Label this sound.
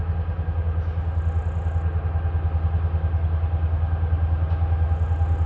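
locomotive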